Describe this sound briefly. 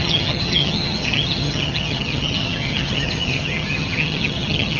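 Many small birds singing and chirping at once in quick, overlapping phrases, over a steady low rumble of wind.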